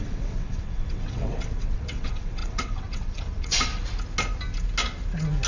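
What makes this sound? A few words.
hydraulic jack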